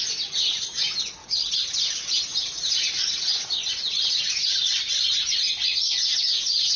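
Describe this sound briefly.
A flock of house sparrows chirping together: a dense, unbroken chatter of short, high chirps from many birds at once.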